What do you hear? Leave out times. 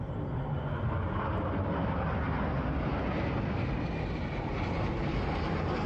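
An aircraft flying past.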